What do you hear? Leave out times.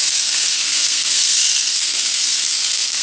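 Sesame-crusted tuna steaks sizzling on a hot plancha, a steady frying hiss. A few light taps and scrapes of metal spatulas on the steel plate come through as the steaks are turned.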